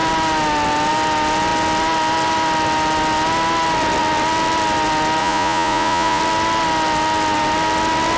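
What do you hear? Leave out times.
Tinyhawk 2 Freestyle micro FPV quadcopter's motors whining steadily in flight.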